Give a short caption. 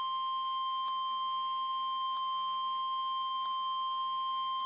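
NOAA Weather Radio warning alarm tone: a single steady high tone of about 1050 Hz, held without a break. It signals that an urgent warning, here a flash flood warning, is about to be read out.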